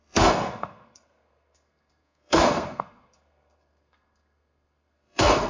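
Three shots from a Browning Hi-Power 9mm pistol, spaced about two to three seconds apart, each dying away within about half a second.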